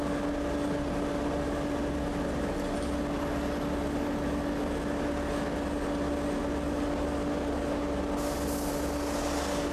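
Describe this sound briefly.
Volvo B7TL double-decker bus driving at a steady pace, heard from the upper deck: engine drone under a constant loud whine from the cooling fan.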